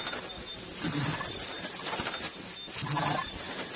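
Automatic KN95 mask-making machine running, with a louder burst repeating about every two seconds as the machine cycles, twice here, over a steady mechanical background with a faint high tone.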